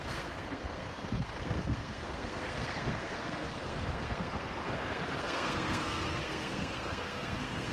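Single-deck bus engine running as the bus pulls away and drives off, heard as a steady rumble with uneven low thumps through it.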